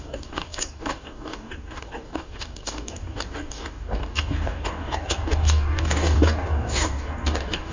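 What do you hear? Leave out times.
Close-up crunching and chewing of raw water spinach stalks.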